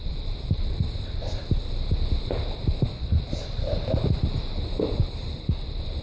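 Capybara chewing: soft, irregular low clicks and thumps of its jaws and teeth.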